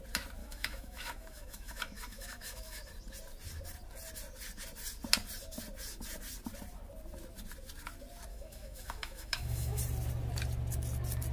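Hands rubbing and handling motorcycle wheel parts during cleaning, with scattered light clicks. A steady low hum comes in near the end.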